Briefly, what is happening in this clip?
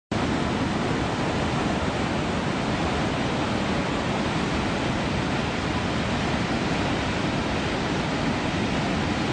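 The Lower Falls of the Yellowstone River, heard up close from the brink where the river pours over the edge.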